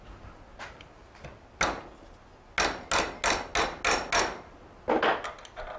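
Mallet striking a spanner wrench to tighten a 5C collet in its hex collet block, held in a bench vise: one tap, then a quick run of six taps at about three a second, then a few more, the loudest near the end.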